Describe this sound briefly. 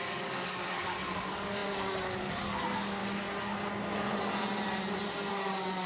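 Several two-stroke kart engines (Rotax Mini Max 125 cc) running together, their pitches rising and falling as they rev and lift off.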